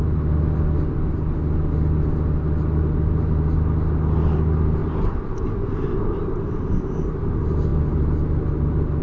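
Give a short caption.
Large touring motorcycle's engine running steadily at cruising speed, heard from the rider's seat with wind and road noise.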